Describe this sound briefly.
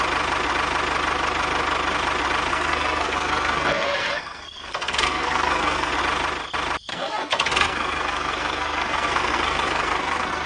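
A motor running steadily.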